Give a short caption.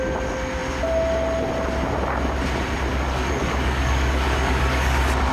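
M62M diesel locomotive running under power as it passes close by, its deep engine rumble growing gradually louder.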